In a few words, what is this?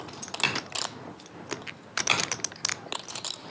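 poker chips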